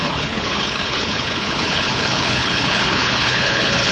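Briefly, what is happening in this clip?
Heavy truck tractor hauling a tracked excavator on a low-loader trailer, its diesel engine running steadily at low revs.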